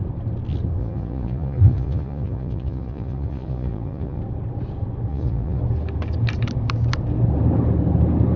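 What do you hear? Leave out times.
Lorry engine and cab noise heard from inside the cab at low speed: a steady low drone whose pitch and loudness rise and ease as the engine works along a winding road.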